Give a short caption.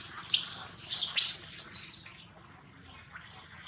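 Baby macaque crying.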